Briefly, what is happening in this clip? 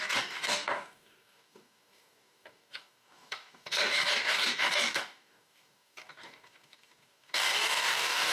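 Handsaw cutting into wooden shelf slats in two short runs of quick back-and-forth strokes.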